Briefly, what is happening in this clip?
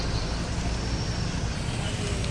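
An engine idling steadily, a low even rumble, with a high hiss that comes and goes.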